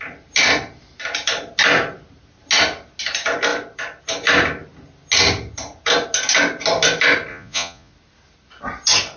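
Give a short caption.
Combination wrench turning the nuts that hold a swivel caster's steel mounting plate: irregular runs of short metallic clicks and clinks with brief pauses between them.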